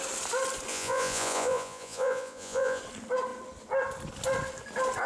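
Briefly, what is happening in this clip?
A pack of hunting dogs baying, many rapid overlapping barks.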